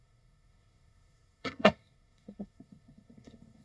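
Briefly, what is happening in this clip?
Light clicks of a screwdriver on small parts of an RC truck axle being worked by hand.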